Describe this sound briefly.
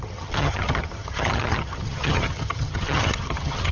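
Irregular crunching and knocking of footsteps on loose dirt and grass, with the rustle and rub of a plastic-wrapped coil of PEX pipe being carried and unrolled.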